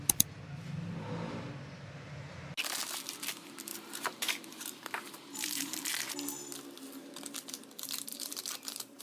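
Plastic food pouches crinkling and rustling as instant rice-cake and noodle packets are handled and emptied, with sharp crackles from about two and a half seconds in. Near the end a microwave oven starts running with a steady hum.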